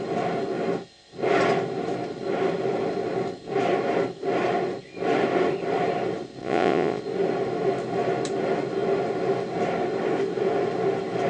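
A 5-inch gauge model Stirling Single locomotive's engine running on the workbench with its wheels turning. It makes a steady, noisy rush that drops away briefly several times, most deeply about half a second in.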